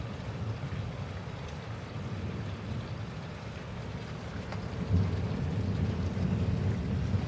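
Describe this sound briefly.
Heavy rain pouring steadily in a severe thunderstorm.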